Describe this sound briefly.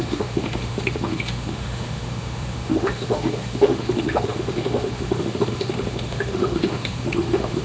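Breath blown through a drinking straw into a small cup of red cabbage juice.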